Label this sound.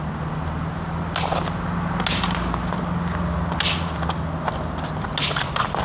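training sword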